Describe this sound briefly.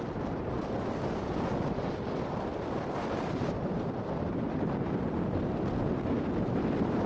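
Wind rushing over the microphone of a skier going downhill, mixed with the hiss of skis on packed snow. The hiss brightens briefly at a few points, as on turns.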